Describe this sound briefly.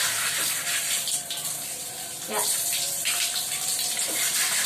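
Water pouring steadily from a garden hose onto a mat lying on a tiled floor, splashing as the mat is washed.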